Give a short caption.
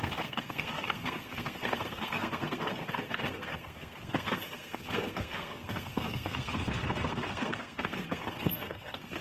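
Mountain bike riding down a rough trail: constant tyre and wind noise with frequent rattling knocks and clatter from the bike.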